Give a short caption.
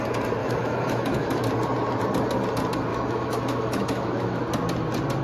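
G-scale model freight train rolling by on the layout track, its wheels clicking quickly and unevenly over the rail joints over a steady low hum.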